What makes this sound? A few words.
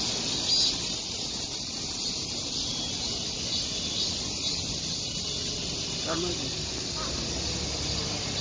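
insects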